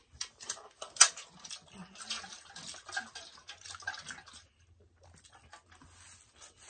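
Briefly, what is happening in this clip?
Close-miked chewing and wet mouth sounds of people eating a sauce-covered burrito, with small clicks and taps of plastic forks in styrofoam containers.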